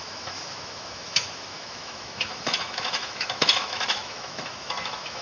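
Irregular sharp metallic clicks and ticks from a metal playground apparatus being worked by a child: one about a second in, a dense run in the middle and a few more near the end.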